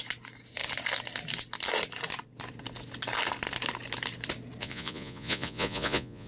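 Wrapper of a 2020 Topps Gypsy Queen baseball card pack being torn open and crinkled by hand: a run of rustling crackles with a few louder tearing bursts, dying away shortly before the end.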